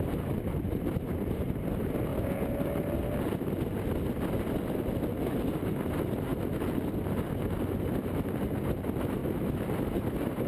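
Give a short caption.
Steady, loud wind rush and road noise on a camera mounted outside a car at speed, with the engine note rising faintly under acceleration a few times.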